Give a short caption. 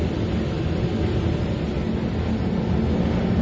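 Coin-operated rice-milling machine running: a steady mechanical drone with a low, even hum, as it mills paddy into white rice.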